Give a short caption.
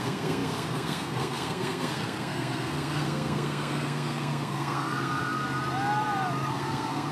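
A pack of IMCA SportMod dirt-track race cars with V8 engines running together at racing speed on a restart, a loud, steady engine roar.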